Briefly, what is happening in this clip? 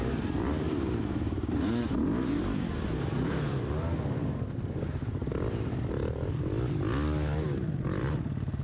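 Gas Gas EX250F four-stroke single-cylinder dirt bike engine revving up and down as it is ridden slowly through mud and over logs.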